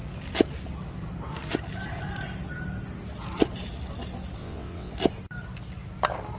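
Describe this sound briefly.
Cleaver chopping Chinese chives on a wooden cutting board.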